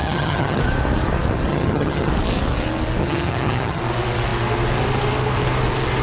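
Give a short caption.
Drift cars' engines revving up and down with tire squeal and skidding, under a steady low hum from the drone carrying the camera.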